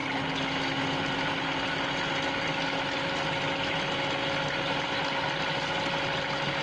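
Electric stand mixer running steadily at a constant speed, its motor humming as the beaters mix cake batter.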